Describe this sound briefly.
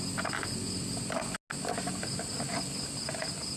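Crickets trilling steadily, with scattered light metallic clicks and rattles as a wire grill basket is closed and its wire fastener twisted shut by hand.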